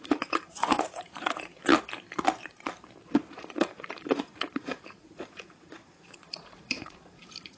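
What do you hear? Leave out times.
Close-miked chewing of slices of raw abalone, with crisp, crunchy bites. It comes in two spells.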